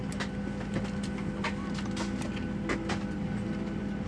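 Steady hum of an airliner cabin, a low drone with a few steady tones in it, with scattered light clicks and knocks close by.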